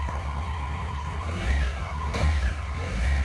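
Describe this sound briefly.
Honda CBR1100XX Blackbird's inline-four engine idling with a steady high whine running through it, the unexplained noise from the left side of the engine.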